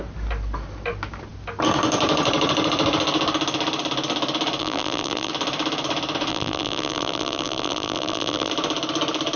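Atomotor 107 toy electromagnet engine running on two D cells (3 volts). Its single coil attracts and releases a pivoting plate as the breaker switches the current, making a fast, even mechanical clatter that starts about two seconds in.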